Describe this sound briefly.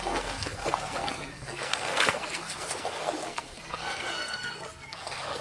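Shallow river water splashing and sloshing around the legs of a man wading, with the swish of a wet cast net being gathered for a throw.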